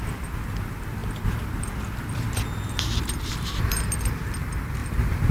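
Steady low rumble of wind on the microphone outdoors, with faint scattered metallic clicks and jingles.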